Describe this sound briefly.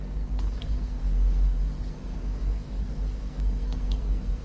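Computer mouse button clicks.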